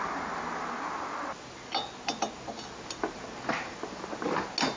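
Light metallic clicks and taps of a T-handle hex wrench on the rocker-cover screws of a Moto Guzzi V65 engine, irregular, with one sharper click near the end. Before them a steady background hiss cuts off suddenly about one and a half seconds in.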